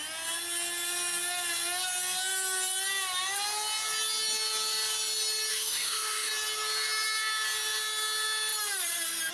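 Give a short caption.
Dremel rotary tool with a cutoff wheel cutting into the seized forward/reverse selector handle of a Club Car DS golf cart. Its motor whine sags and recovers in pitch over and over as the wheel bites.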